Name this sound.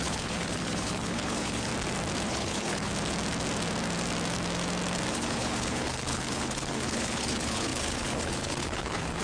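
race car engine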